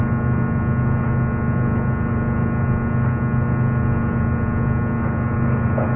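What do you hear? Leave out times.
Steady electrical mains hum, with a few very faint handling ticks.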